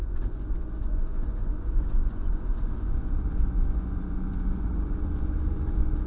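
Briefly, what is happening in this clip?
Van engine and tyre rumble heard from inside the cab while driving slowly: a steady low drone.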